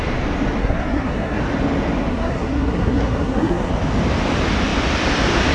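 Southern Railway Merchant Navy class 4-6-2 steam locomotive 35028 Clan Line running light engine at low speed: a steady low rumble with a hiss of steam that grows louder about four seconds in.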